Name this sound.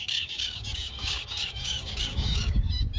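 bird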